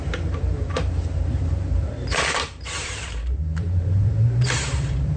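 Impact gun on the rear axle nut of an electric scooter wheel, loosening it with clicks and ratcheting mechanical rattle and two short bursts, the louder one about halfway through.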